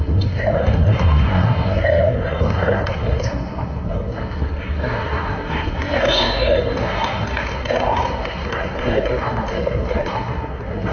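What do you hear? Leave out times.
A basketball bouncing on a gym court during live play, with voices calling out on and around the court.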